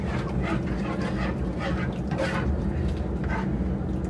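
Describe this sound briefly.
Pot of coconut-milk water heating on a kitchen stove toward the boil.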